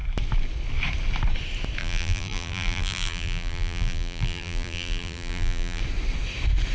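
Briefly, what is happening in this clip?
Wind buffeting an action camera's microphone as a kayak is paddled out through breaking surf.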